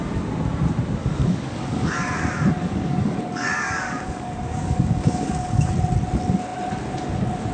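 A crow cawing twice, about one and a half and three and a half seconds in, over low street and wind noise, with a steady thin high tone underneath.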